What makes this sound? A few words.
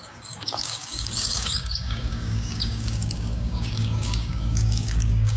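birds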